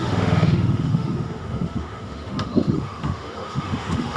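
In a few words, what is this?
bicycle riding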